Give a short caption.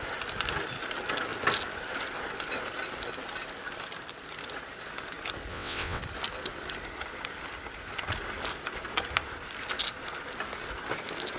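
Mountain bike riding a dirt-and-gravel trail: steady tyre noise on the dirt with many small clicks and rattles from the bike and the stones under the wheels.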